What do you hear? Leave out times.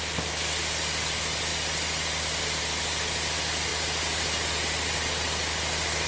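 Sawmill band saw running steadily, its blade sawing through a log on the carriage: a constant low motor hum under a wide hiss.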